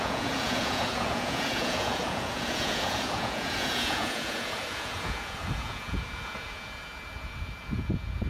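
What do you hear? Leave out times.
Electric locomotive hauling a long train of passenger coaches past on the near track.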